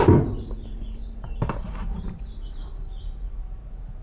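A hand rubbing along and knocking against the edge of a wooden equipment rack case, with one sharp knock about a third of a second in and a softer one later. Faint bird chirps follow.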